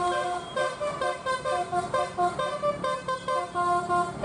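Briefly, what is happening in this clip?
Bus telolet horn, a set of air horns, playing a quick tune of short toots that jump between pitches, several tones sounding together, with brief breaks between phrases.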